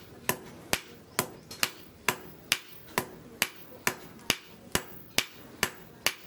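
Hand hammer forging a red-hot leaf-spring steel blade on a cylindrical steel anvil: steady, evenly spaced blows about two a second, each with a short metallic ring.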